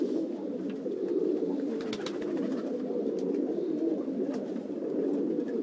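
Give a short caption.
Domestic pigeons cooing continuously, many low coos overlapping into a steady murmur, with a few faint short clicks now and then.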